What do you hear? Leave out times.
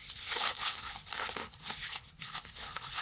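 Dry leaf litter rustling and crackling under hands digging mushrooms out of the forest floor, with a few sharper snaps.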